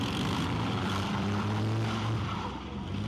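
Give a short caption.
Several demolition derby cars' engines revving up and down together, under hard load as they push and ram.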